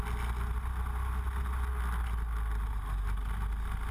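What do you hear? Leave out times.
Racing kart engine running hard at speed, heard onboard with heavy wind buffeting on the camera microphone; the engine note drops and picks up again a few times as the kart lifts and gets back on the throttle.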